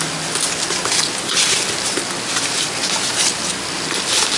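Double satin ribbon being tied into a bow around a paper-covered box: quiet rustling and sliding of the ribbon, with scattered small ticks as the hands handle the box.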